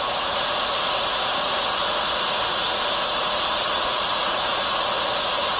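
Kubota B2110 compact tractor's three-cylinder diesel engine driving a PTO-powered Posch sawbench, engine and saw running steadily and loudly.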